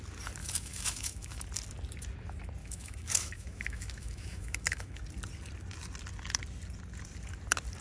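Japanese raccoon dogs (tanuki) crunching and chewing small hard food pieces: an irregular run of crisp crunches and clicks over a low steady rumble.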